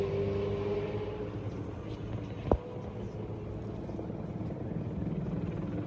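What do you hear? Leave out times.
V8 Supercars race cars passing.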